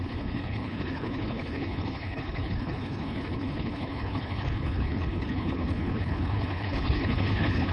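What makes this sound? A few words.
train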